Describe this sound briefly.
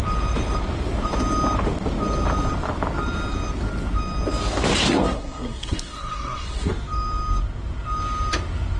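Semi truck reversing.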